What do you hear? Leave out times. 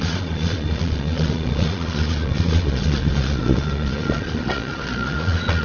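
Dakshin Express passenger train running on the rails: a steady low rumble with rattling clatter from the wheels and coach.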